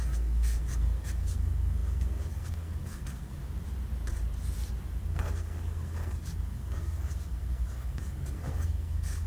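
Fine-tip marker pen writing on lined notebook paper: faint short strokes, one after another, over a low steady hum.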